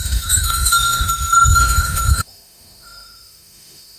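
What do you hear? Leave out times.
Goats being herded along a path, with bell-like clinking and an occasional bleat over a steady high-pitched background drone.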